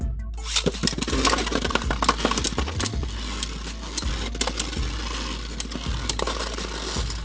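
Two Beyblade Burst spinning tops, Prominence Phoenix and a left-spin opponent, launched about a third of a second in, then whirring across a plastic stadium with rapid clattering hits against each other and the stadium wall.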